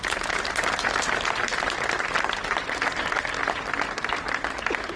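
Audience applauding, many people clapping at once. The clapping thins out into fewer, scattered claps near the end.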